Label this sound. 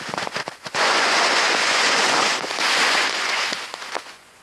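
rustling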